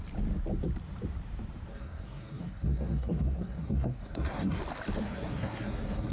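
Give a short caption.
Rippling river water splashing and gurgling against a plastic kayak's hull as it runs through a riffle, with wind buffeting the bow-mounted microphone.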